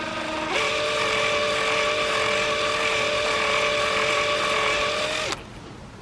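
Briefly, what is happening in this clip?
Electric drill spinning a screw extractor bit against a screw head.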